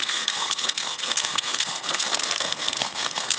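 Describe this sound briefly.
Bow drill.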